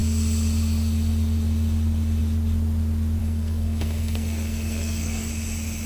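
A steady low hum or drone of held tones, with a faint scratching of a wooden stick dragged through sand above it and a light click about three and a half seconds in.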